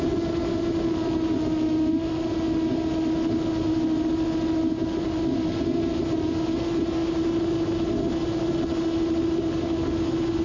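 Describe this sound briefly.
Motor and propeller of a small remote-controlled plane, heard from its onboard camera: a steady hum with a high whine above it, its pitch sagging slightly over the stretch, over the low rush of wind on the microphone.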